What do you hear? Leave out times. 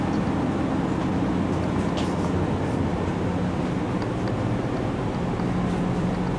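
Steady mechanical drone: a constant low hum over an even rush of air-like noise.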